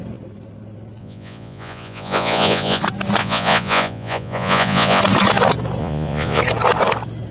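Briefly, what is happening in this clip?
Car tyre rolling slowly over objects and crushing them: bursts of crackling and crunching as a plastic toy and other things give way.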